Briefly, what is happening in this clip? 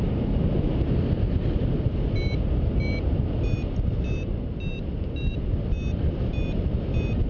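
Airflow buffeting the microphone in flight.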